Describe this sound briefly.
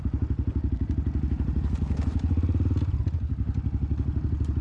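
Honda CRF250F single-cylinder four-stroke trail bike engine running steadily while riding, with occasional knocks and clatter from the bike over rough ground.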